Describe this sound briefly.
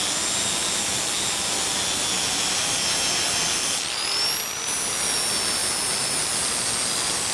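Angle grinder with a flap disc grinding down a MIG butt-weld bead on steel sheet metal: a high motor whine over the rasp of the disc.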